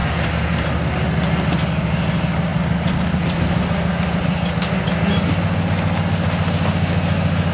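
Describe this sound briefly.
Rock crawler buggy engine running steadily under load at a nearly constant pitch while the buggy climbs a near-vertical rock ledge, with scattered sharp clicks and knocks over it.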